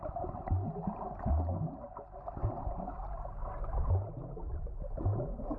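Muffled underwater noise from a camera submerged in a swimming pool: water sloshing and bubbling, with low thuds now and then.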